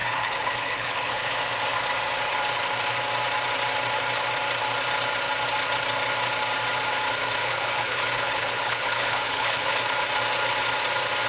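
Omega 307 sewing machine's electric motor running steadily, driving the bobbin winder to wind a bobbin, with the needle drive disengaged by the loosened clutch knob. A steady mechanical whir.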